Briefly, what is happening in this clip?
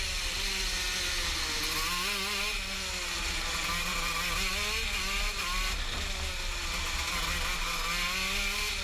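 TM KZ10B 125cc single-cylinder two-stroke shifter kart engine at racing speed, heard from the driver's seat. Its revs rise and fall over and over through the corners.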